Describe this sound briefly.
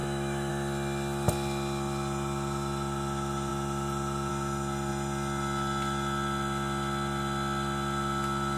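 Airbrush compressor running with a steady hum throughout.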